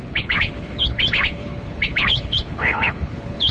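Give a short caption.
Male rain quail (kali kirak batera) calling over and over.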